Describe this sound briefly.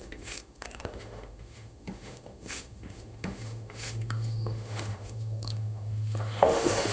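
A person chewing and eating a rice-and-dal meal, with many small wet mouth clicks.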